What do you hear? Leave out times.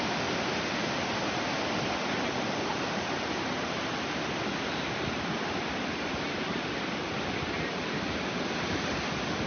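Steady wash of sea surf breaking on a beach, with wind buffeting the microphone.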